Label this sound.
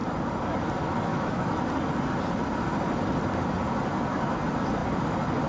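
van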